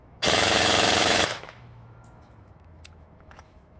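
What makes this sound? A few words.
airsoft gun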